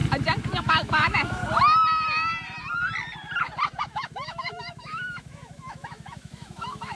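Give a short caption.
Small motor boat engine running steadily with a fast, even beat, driving a pump that sprays canal water through two upright pipes onto the banks.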